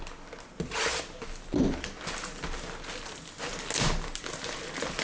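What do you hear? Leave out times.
A cardboard hobby box of 2022 Bowman Draft baseball cards being opened by hand and its foil-wrapped packs pulled out. Irregular crinkling and rustling of packaging, with sharp cardboard clicks and knocks now and then.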